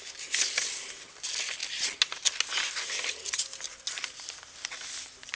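Paper pages of a handmade junk journal rustling and crinkling as they are turned and handled, with irregular soft taps and flicks.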